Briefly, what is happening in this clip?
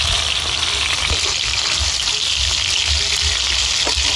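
Fish steaks sizzling in hot oil in a frying pan, a dense steady crackling hiss with a few light taps of a metal spatula.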